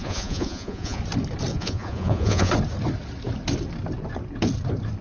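Open wooden fishing boat on choppy sea: water slapping and knocking against the hull at irregular moments over a steady low rumble.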